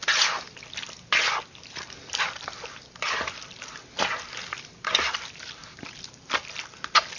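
Spoon folding and mashing a wet, mayonnaise-bound flaked fish mixture in a plastic bowl: a squelching stroke about once a second as breadcrumbs are worked in to stiffen it.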